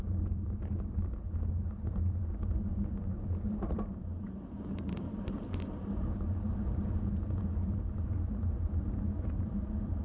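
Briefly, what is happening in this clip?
Steady low wind rumble on the microphone of a racing cyclist's onboard camera at race speed.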